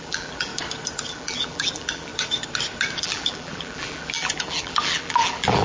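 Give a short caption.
A fork beating eggs and milk in a ceramic bowl, with quick, uneven clinks of the tines against the bowl.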